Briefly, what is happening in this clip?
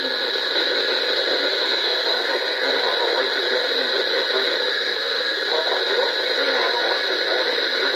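Radio static from a receiver's speaker: a steady hiss of noisy reception with no clear voice coming through.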